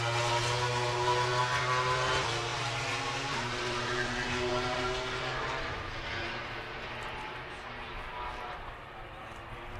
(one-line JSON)
{"title": "Silverstone Circuit, Towcester, UK - british motorcycle grand prix 2022 ... moto grand prix ...", "date": "2022-08-05 14:03:00", "description": "british motorcycle grand prix ... moto grand prix free practice two ... dpa 4060s on t bar on tripod to zoom f6 ...", "latitude": "52.07", "longitude": "-1.01", "altitude": "157", "timezone": "Europe/London"}